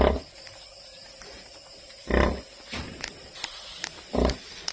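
A sow grunting low three times, about two seconds apart, as she lies nursing her newborn piglets.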